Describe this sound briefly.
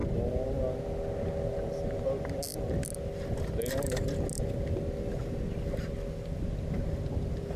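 Boat motor running steadily with a constant multi-tone hum, over a low rumble that swells a few times.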